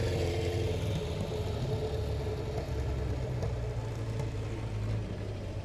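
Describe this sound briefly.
Alpine Renault A110's rear-mounted four-cylinder engine running as the car drives slowly around a car park.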